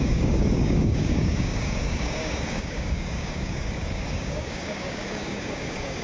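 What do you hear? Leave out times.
Water rushing through a weir's open sluice gates and churning over the concrete apron, a steady even wash of noise.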